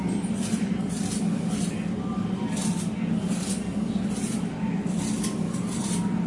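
A raw potato being peeled by hand, the blade scraping off the skin in repeated short strokes, over a steady low hum.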